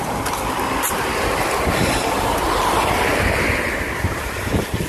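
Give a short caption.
Road traffic noise.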